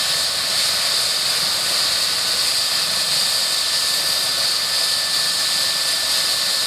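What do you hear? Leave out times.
Eurocopter EC135 twin-turbine helicopter running on the ground with its rotors turning: a steady high turbine whine that holds at one pitch and level throughout.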